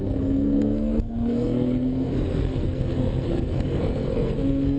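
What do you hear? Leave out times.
Porsche 911 Carrera S flat-six engine heard from inside the cabin under hard track driving. Its pitch climbs under acceleration and drops at each gear change or lift, several times over, above a constant rumble of road and tyre noise.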